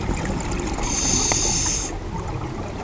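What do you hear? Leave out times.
Scuba diver breathing underwater through an open-circuit regulator.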